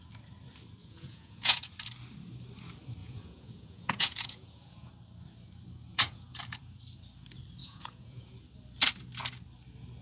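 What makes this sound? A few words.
utensils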